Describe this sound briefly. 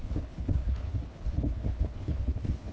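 Underwater sound through a GoPro's waterproof housing.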